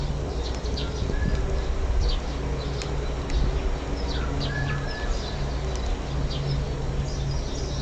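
Small birds chirping in the background, many short high chirps and a few brief whistled notes, over a low hum that comes and goes.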